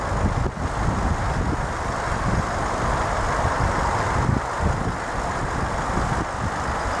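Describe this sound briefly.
Electric warning bell of an AŽD 71 level-crossing signal ringing continuously and steadily while the crossing is closed, with an uneven low rumble underneath.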